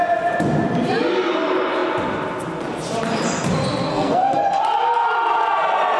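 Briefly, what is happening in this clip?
Indoor volleyball rally in an echoing gym: sharp thuds of the ball being hit, with players shouting calls.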